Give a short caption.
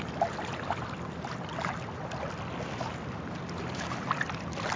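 Small waves lapping at the water's edge with light wind, over a faint steady low hum.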